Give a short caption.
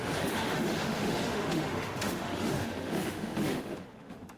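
A Romanian class 60 diesel-electric locomotive rolling directly over a microphone at rail level: heavy engine and running-gear rumble with several sharp metallic knocks as its wheels cross the bolted rail joint.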